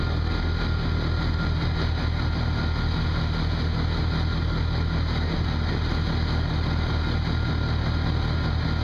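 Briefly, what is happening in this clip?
Off-road vehicle engine running steadily while under way.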